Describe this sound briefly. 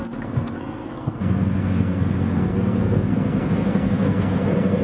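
Vehicle engine running steadily with road noise, heard from a moving vehicle.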